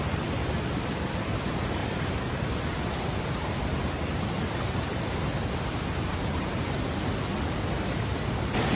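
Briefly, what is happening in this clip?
Flash-flood water rushing steadily, a continuous hiss of moving water.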